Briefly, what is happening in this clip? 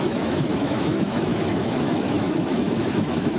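Muddy floodwater rushing down a street as a steady torrent.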